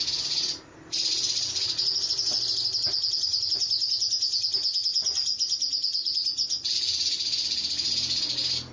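Orange-bellied leafbird (cucak cungkok) singing a very fast, rolling trill almost without pause. It breaks off briefly about half a second in and again near the end.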